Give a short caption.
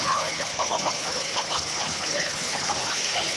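Road traffic with motorcycle and car engines running and people's voices.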